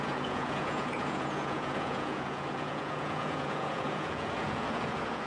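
Engine of a 1969 Bedford 4x4 truck running steadily with a low hum as it lifts a log out of the pile.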